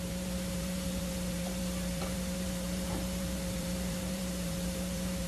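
Steady low hiss with a faint constant electrical hum: the background noise of the microphone and sound system while nothing else is heard.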